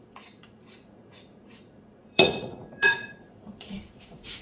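A metal spoon scrapes faintly in a glass mixing bowl, then clinks sharply against the bowl twice about two and a half seconds in, each clink ringing briefly, followed by a few softer knocks.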